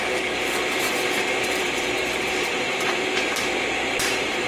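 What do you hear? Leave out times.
Steady hiss of a scratch-start DC TIG arc tacking steel.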